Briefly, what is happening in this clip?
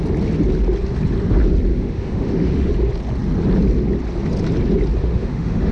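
Wind rumbling on the microphone of a camera on a rowing shell, over water rushing past the hull as the sculler rows.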